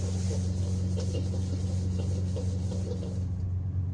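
High-pressure gas wok burner burning at full flame under a wok, a loud steady low rumble.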